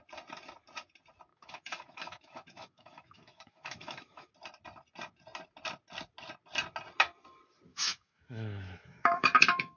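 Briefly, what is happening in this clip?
Handling noises from an ODII chainsaw's plastic air filter cover as it is worked loose and lifted off.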